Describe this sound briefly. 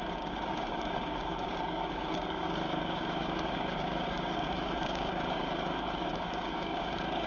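A vehicle engine running steadily.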